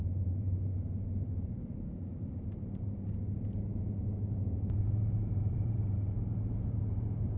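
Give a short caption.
A car driving along a motorway, heard from inside the cabin: a steady low engine and road drone.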